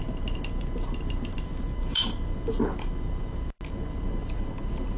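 Drinking from a Ramune soda bottle: scattered faint clicks, one sharp clink about two seconds in, then a brief low throaty sound.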